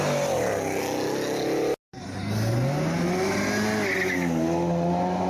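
Two cars pulling away under hard throttle, engines revving: first a black Chevrolet sedan, then, after a short break in the sound about one and a half seconds in, a blue Ford Mustang, whose engine rises in pitch and holds high revs.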